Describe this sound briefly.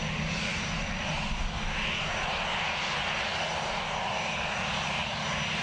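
Airbus A320-200 jet engines running at low taxi power as the airliner rolls past, a steady whine over a low rumble.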